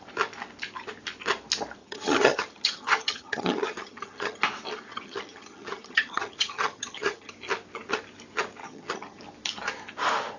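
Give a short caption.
Close-miked eating of oyster rice soup: a metal spoon scooping from a small glass bowl, and chewing with soft crunching.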